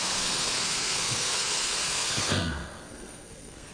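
A steady hiss that drops away about two and a half seconds in, leaving faint room tone.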